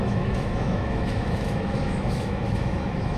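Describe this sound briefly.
Inside a Siemens C651 metro car, the train's running gear and traction equipment give a steady rumble as it draws to a stop at a station platform.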